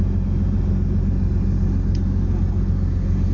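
Fishing vessel's engine running with a steady low drone.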